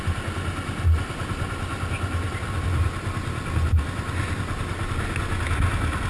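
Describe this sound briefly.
Yamaha sport motorcycle's engine running as the bike pulls away and rides at low speed, with a few short low thumps.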